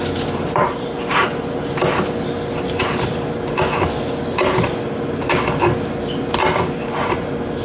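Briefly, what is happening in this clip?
Chef's knife chopping fresh basil on a plastic cutting board.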